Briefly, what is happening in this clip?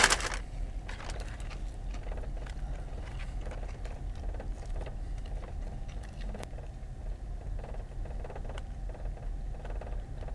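A vehicle's engine idling as a steady low rumble.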